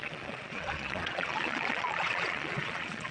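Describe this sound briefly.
Shallow stream water running and splashing among rocks, swelling louder and easing off a few times.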